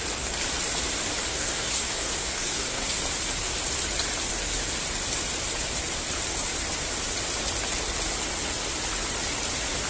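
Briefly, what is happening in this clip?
Steady rain falling: an even hiss with occasional faint ticks of single drops.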